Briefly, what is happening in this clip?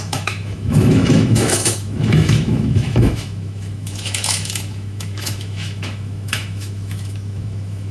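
A plastic Stork margarine tub being opened.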